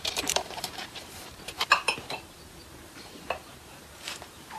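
Scattered metal clicks and clinks from a hand tool on the cylinder-head bolts of a small air compressor's pump, and the loose head being lifted off. The loudest cluster of clinks comes about two seconds in.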